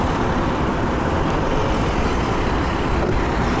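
Steady outdoor background noise, with one sharp click about three seconds in as a switch on the Audi A8's rear door panel is pressed.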